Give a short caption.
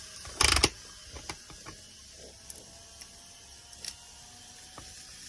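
Eight-car 225-100 series model train running on the track.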